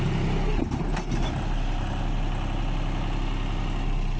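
Tractor diesel engine running steadily with a regular low throb. Its note is briefly broken by a few clicks and a dip in loudness about a second in.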